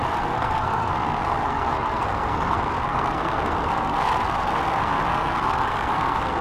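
JR West 223 series 1000 electric multiple unit running at speed through a tunnel, heard from inside the car: a loud, steady rumble of wheels on rail and tunnel noise.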